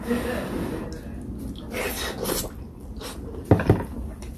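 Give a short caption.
Close-up eating sounds of a person chewing and sucking on braised pork leg in gravy: heavy breathing through the nose.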